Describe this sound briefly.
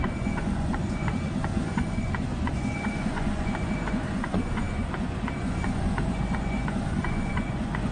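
HGV's diesel engine running low while the lorry reverses.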